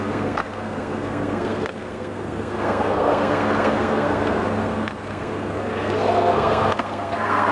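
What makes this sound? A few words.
badminton shuttlecock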